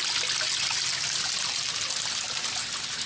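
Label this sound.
water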